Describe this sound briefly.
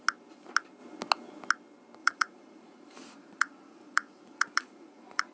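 Smartphone on-screen keyboard key-press clicks as an email address is typed.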